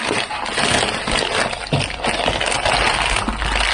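Packaging being handled: a bag crinkling and rustling as a boxed camera is slid into it, in quick irregular crackles.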